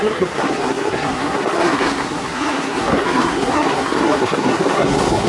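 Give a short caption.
Continuous scraping hiss of sliding over packed snow on a groomed run, swelling and easing with the turns, mixed with wind buffeting the microphone.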